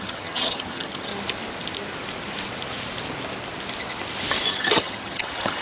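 Four-week-old kitten lapping at a water dish and pawing at the wet floor covering: faint scattered ticks and taps, a brief noisy burst about half a second in, and a few sharper clicks near the end.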